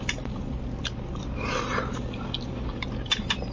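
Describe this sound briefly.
Close-up eating sounds: a spoon scraping and clicking on a plate, with crunchy bites and chewing of food held in the fingers.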